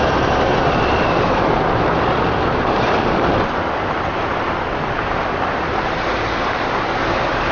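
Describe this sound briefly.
Jeep driving on a dirt trail.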